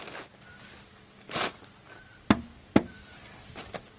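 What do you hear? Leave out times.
Sharp wooden knocks as a round plywood form is handled and bumped into place.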